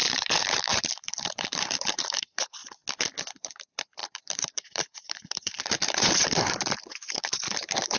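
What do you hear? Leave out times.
Foil wrapper of an Upper Deck hockey card pack being torn open and crinkled in the hands: crackling in three spells, with sharp crinkles throughout.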